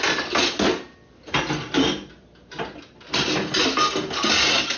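Kitchen clatter of dishes, utensils and containers being moved and knocked together, a series of knocks and clinks in bursts, loudest about four and a half seconds in, as things are rummaged through in search of a spice jar.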